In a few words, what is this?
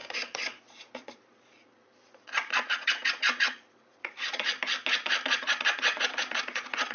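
wood scraper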